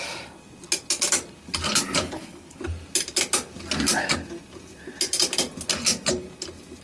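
Ratchet strap buckle being cranked tight under heavy tension, its pawl clicking in short runs of a few quick clicks, about seven runs in all.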